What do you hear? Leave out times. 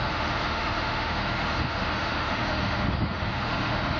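Case 580 Super L backhoe's four-cylinder turbo diesel engine idling steadily.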